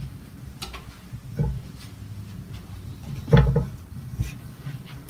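Light wooden knocks and shuffling as a large wooden cross is handled and set in place, with a louder knock just before three and a half seconds in and a cluster of small clicks near the end.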